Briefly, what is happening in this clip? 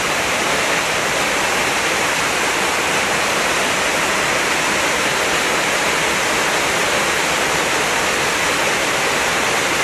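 Waterfall: a steady rush of falling water that grows gradually louder.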